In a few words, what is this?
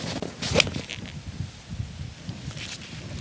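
golf shot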